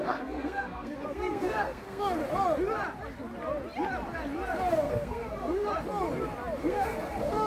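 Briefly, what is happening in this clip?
Many people's voices overlapping at once, a crowd chattering and calling out with no single clear speaker, alongside a low rumble of wind on the microphone.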